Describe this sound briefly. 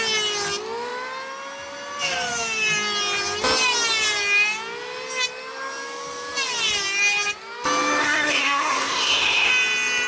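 Electric hand planer running and cutting a wooden axe-handle blank: a high motor whine that sags in pitch as each pass bites into the wood and climbs back when it eases off, dipping briefly a few times between passes.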